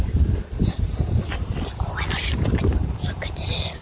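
Rumbling and rustling of a phone's microphone being handled while the camera is swung around, with low, indistinct voices underneath.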